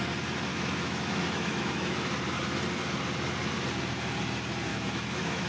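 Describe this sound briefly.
Sonalika DI-50 RX tractor's diesel engine running steadily as the tractor is driven, with an even, unchanging drone.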